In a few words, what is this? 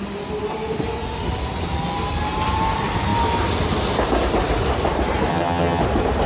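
tram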